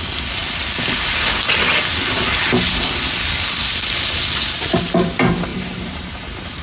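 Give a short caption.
Bacon and hash browns frying in a cast-iron skillet.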